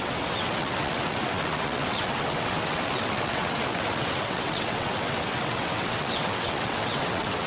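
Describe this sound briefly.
Steady outdoor nature ambience: an even rushing hiss like wind in leaves. A few faint, short, high chirps are scattered through it.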